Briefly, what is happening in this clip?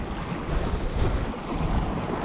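Sea waves washing against a rocky shore, with wind buffeting the microphone in a low rumble.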